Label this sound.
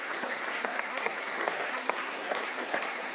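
applause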